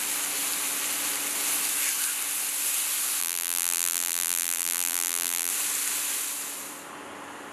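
Marinated chicken breasts sizzling on a hot grill pan: a steady hiss that drops to a softer hiss about seven seconds in, with a faint steady hum underneath.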